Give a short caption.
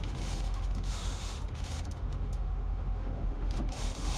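Big-game lever-drag fishing reel cranked in on a hooked fish, giving a dense irregular run of ratchety clicks and gear rattles, over the steady low rumble of the boat's engine.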